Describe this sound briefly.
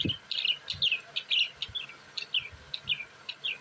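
A group of caged budgerigars chirping and chattering: a fast, irregular string of short high chirps.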